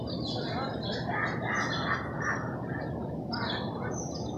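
Small birds chirping in quick, repeated short notes over a steady background hum of city street traffic.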